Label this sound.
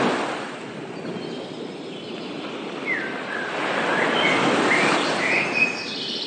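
waves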